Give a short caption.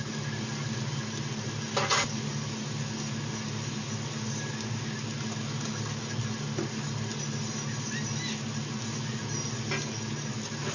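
Okra and potato strips sizzling in oil in a metal pan while a steel spatula stirs and scrapes them.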